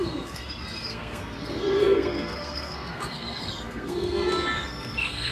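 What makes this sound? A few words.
pigeon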